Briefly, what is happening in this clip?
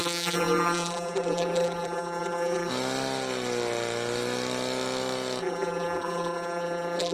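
Portable fire pump engine idling steadily.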